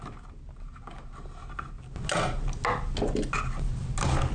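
Yellow 12-2 NM (Romex) cable being pulled through a hole in a wood stud and pushed into a blue plastic single-gang electrical box. Soft rubbing at first, then from about two seconds in a run of sharp clicks and knocks of cable and hands against the plastic box, loudest near the end.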